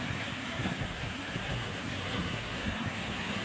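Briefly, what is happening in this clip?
Creek in flood, a fast muddy torrent rushing and churning over its washed-out bank: a loud, steady rushing of water.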